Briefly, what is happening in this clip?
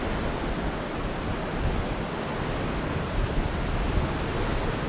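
Sea surf washing against a rocky shore, with wind rumbling on the microphone.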